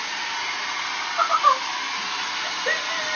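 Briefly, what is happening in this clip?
Handheld hair dryer blowing steadily on one setting, a constant rushing with a faint whine in it, drying a child's hair.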